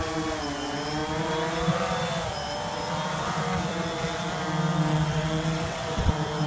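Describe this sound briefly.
White quadcopter drone's electric motors and propellers whining in flight, the pitch rising and falling together as the throttle changes while it manoeuvres and comes down low to land.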